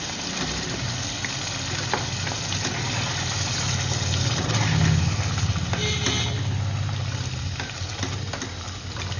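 Chicken pieces and yogurt sizzling in a metal pot while a spatula stirs them, with a few light taps and scrapes of the spatula against the pot.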